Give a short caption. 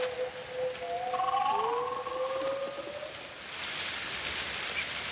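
Steady rain, an even hiss throughout.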